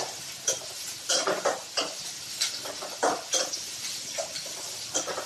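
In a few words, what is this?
frying pan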